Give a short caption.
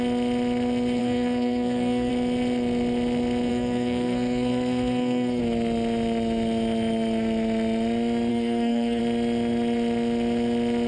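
RC model plane's motor and propeller heard from on board, running at a steady, high, humming pitch.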